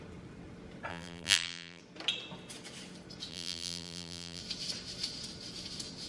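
A few sharp clicks and knocks of kitchen utensils, then, from about three seconds in, a steady run of fine scraping and ticking as chopsticks stir washed, drained rice in a mesh strainer.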